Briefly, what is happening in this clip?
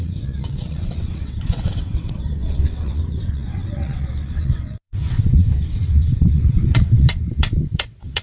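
Machete chopping at grass and low vegetation.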